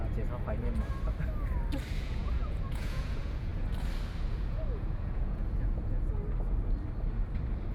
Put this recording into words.
Guard ceremony, Tourists, Sony PCM D50+ Soundman OKM II